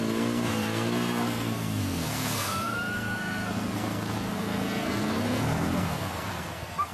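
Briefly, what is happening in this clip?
ATV (quad) engines running and revving while driving through a deep mud puddle, the engine pitch rising and falling several times.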